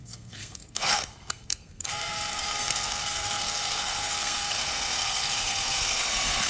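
Tekiro 20V brushless cordless impact driver on its lowest speed setting, driving a self-drilling screw into thin hollow metal section. It runs steadily from about two seconds in, after a few clicks and a knock.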